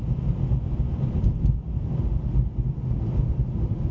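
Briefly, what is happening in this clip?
Car driving at steady speed.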